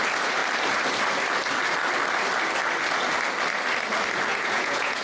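A seated audience applauding, many hands clapping at once in a dense, steady patter that eases slightly near the end.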